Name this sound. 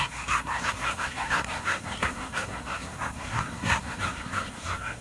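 dog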